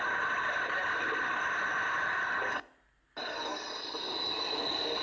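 Loud, steady static hiss from a psychophony (EVP) recording. It cuts out for about half a second around three seconds in, then comes back with a thin steady whistle above it.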